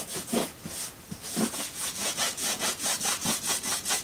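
Cloth rag rubbed back and forth over a wooden board, wiping wet stain off the wood in quick strokes of about four or five a second, with a short pause about a second in.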